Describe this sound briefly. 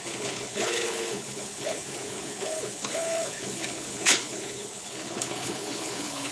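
FlashForge dual-extruder 3D printer printing: its stepper motors sing in short tones that keep changing pitch as the print head and bed move, over the steady hiss of its cooling fans, with a few sharp clicks.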